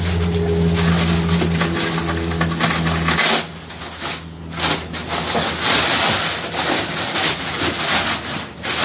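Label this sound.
plastic bag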